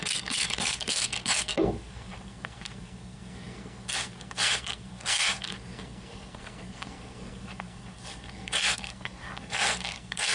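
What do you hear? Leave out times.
Plastic trigger spray bottle squirting water onto a whetstone to wet it, in short hissing spritzes: a quick run of about seven.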